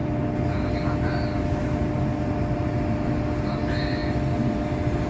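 Cabin of a Scania/Higer Fencer F1 battery-electric bus: a steady electrical hum over a low rumble, with a few faint high chirps now and then.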